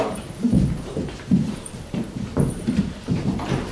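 Footsteps on a wooden stage floor: several people walking off in an uneven run of thuds, about two a second.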